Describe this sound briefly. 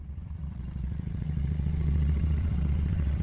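Harley-Davidson touring motorcycle's V-twin engine running, its pitch rising and falling.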